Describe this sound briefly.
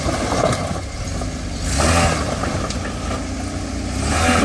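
Jeep Wrangler's engine revving in repeated surges under load as it crawls over large rocks.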